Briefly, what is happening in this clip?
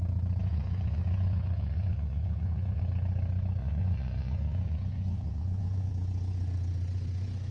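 1986 Porsche 944 Turbo's turbocharged four-cylinder engine being cold-started. A series of clicks and knocks comes first.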